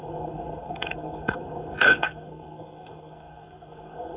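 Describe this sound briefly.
Scissors snipping a lipstick and clicking against its metal tube: a few sharp, separate clicks.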